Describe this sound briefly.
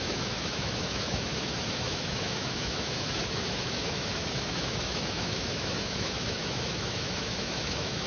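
Waterfall and river rapids rushing steadily, an even, unbroken wash of water noise.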